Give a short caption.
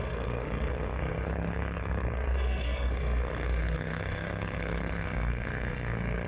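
Jackhammer hammering continuously in a fast, dense rattle.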